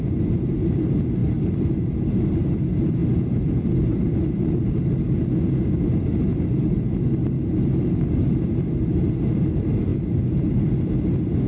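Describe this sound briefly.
Cabin noise inside a jet airliner in flight: the steady, loud, low rumble of the engines and rushing air, unchanging throughout.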